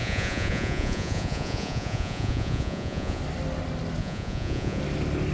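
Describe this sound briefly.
A moped or motor scooter rides up the wet street and passes close by.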